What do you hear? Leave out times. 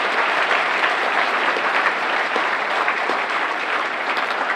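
Audience applauding.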